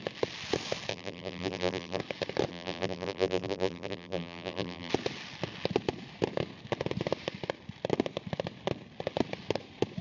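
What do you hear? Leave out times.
Fireworks finale barrage: aerial shells banging and crackling in rapid, almost continuous succession, with the spraying of ground fountains.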